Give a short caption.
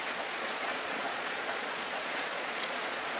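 Steady rain falling onto open water.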